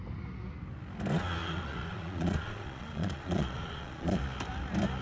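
Small two-stroke dirt bike engine running and being revved in a string of quick throttle blips from about a second in, each blip dropping back in pitch.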